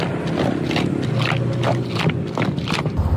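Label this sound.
wooden lid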